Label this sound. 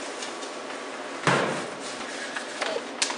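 paper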